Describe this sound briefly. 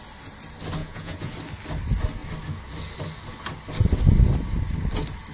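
Scratchy clicks of a brass wire brush scrubbing the brass nozzle of a 3D printer's print head, mixed with handling noise.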